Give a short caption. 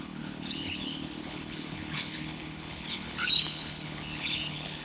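Birds chirping and calling throughout, many short high calls scattered over a steady low hum.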